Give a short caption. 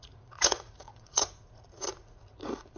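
Close-up chewing and crunching of shredded green mango and shrimp salad on crisp sesame rice cracker (bánh đa). Mostly soft chewing.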